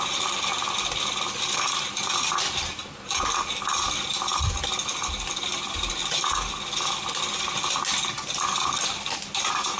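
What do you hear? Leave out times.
Motorized butterfly cat toy running: a faint motor whine that comes and goes, with clicking from its gears. A few soft thumps.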